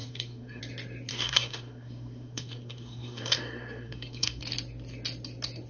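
Small metallic clicks and scrapes as a circuit board is worked back into a small metal enclosure by hand, with a sharper click a little under one and a half seconds in, over a steady low hum.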